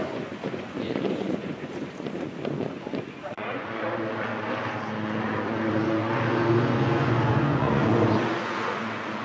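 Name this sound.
race car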